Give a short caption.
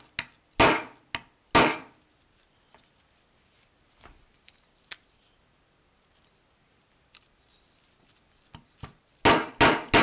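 Small hammer tapping a roll pin into an AR-15 trigger guard in an aluminium lower receiver.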